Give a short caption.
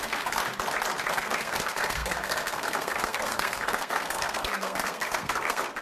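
Audience applauding, many hands clapping.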